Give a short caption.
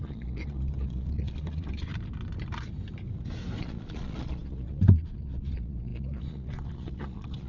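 Close-up sounds of a person biting and chewing fried fast food, with scattered small crunches and clicks.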